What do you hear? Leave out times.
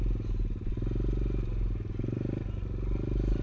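A 110cc pit bike's single-cylinder four-stroke engine running under a rider.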